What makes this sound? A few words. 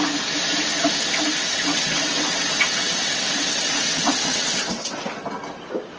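water tap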